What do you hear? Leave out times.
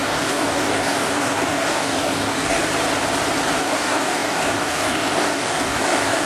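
A boat's engine running steadily under way, with the rush of river water along the hull.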